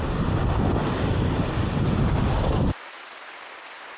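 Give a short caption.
Waves breaking and washing over a rocky reef, with wind buffeting the microphone.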